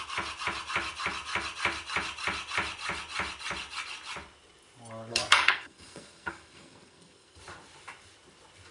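Chef's knife chopping zucchini on a wooden cutting board: quick, even strokes at about four or five a second for around five seconds. Then one louder knock and a few light scattered taps as the pieces are scraped together.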